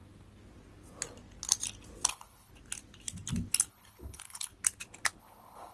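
Small plastic deer night light being handled: a string of light clicks and taps as its battery cap on the head is fitted and twisted, starting about a second in, with a couple of dull knocks midway.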